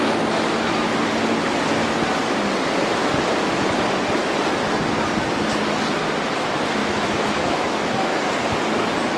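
Steady rushing of surf and breaking waves, with the faint, steady hum of a boat's outboard motor underneath at times.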